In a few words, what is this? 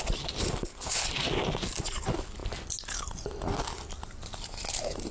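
chewing ice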